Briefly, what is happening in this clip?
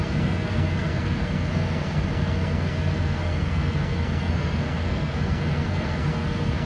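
Cabin noise aboard a Boeing 787-8 Dreamliner taxiing: a steady low rumble from its Rolls-Royce Trent 1000 engines at taxi power, with a couple of faint steady tones above it.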